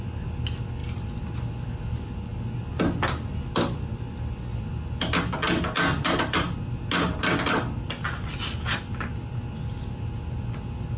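Irregular metal clanks and taps from hand work at the base of a steel safe door: two single knocks, then a quick flurry of a dozen or so over a couple of seconds, then a few lighter taps.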